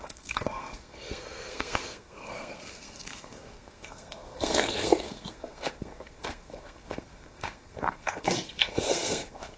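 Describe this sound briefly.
Close-miked chewing and crunching of kimchi and mulhoe (cold raw-fish soup), a dense run of small wet clicks and crunches. A wooden spoon scrapes and knocks in a ceramic bowl.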